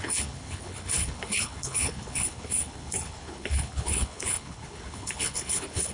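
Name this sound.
pencil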